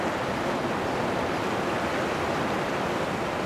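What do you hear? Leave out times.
River rapids rushing over boulders: a steady, unbroken rush of fast-flowing water.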